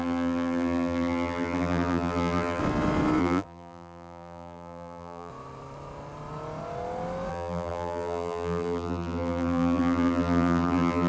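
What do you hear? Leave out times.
Honda CBR600RR's inline-four engine heard from on the bike, pulling hard out of a slow corner.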